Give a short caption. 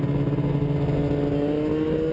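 Arctic Cat F7 snowmobile's two-stroke twin engine running under way, its pitch rising and falling again and again as the throttle is opened and eased off.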